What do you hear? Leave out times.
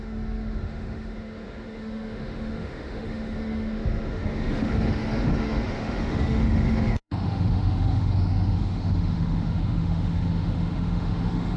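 Diesel tractor engines working a silage clamp.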